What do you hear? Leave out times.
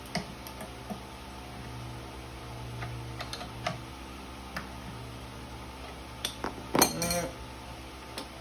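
Steel wrench clicking and clinking on the bolts of a PVC leg joint as they are tightened, with scattered light knocks of plastic parts, over a low steady hum.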